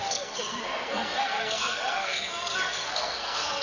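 Basketball being dribbled on a hardwood gym floor, amid a steady hum of spectator chatter echoing in a large gym.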